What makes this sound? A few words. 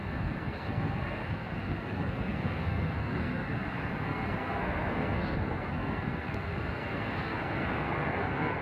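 jet airliner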